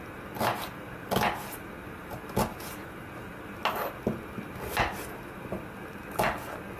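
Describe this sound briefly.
Kitchen knife chopping a peeled onion on a wooden cutting board.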